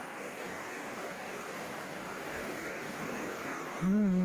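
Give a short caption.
Shallow mountain river rushing steadily over stones.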